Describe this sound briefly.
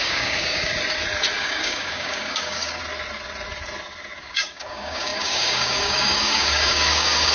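Motorised hoist on the truck lifting a skinned bull carcass on its hook.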